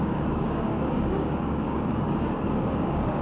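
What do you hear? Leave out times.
Passenger shuttle boat's engine idling steadily at the quay, a loud, even low rumble.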